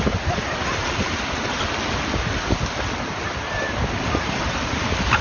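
Shallow ocean surf washing steadily, with wind buffeting the microphone.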